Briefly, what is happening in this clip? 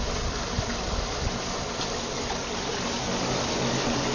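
Muddy floodwater rushing into a curbside storm drain opening. The noise of the water grows louder over most of the clip.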